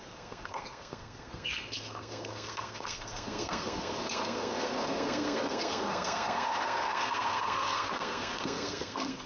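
A few sharp clicks and knocks from a caravan roll-out awning's metal support arms being handled and unclipped, the clearest about three and a half seconds in. Under them a rustling noise swells through the middle and eases near the end.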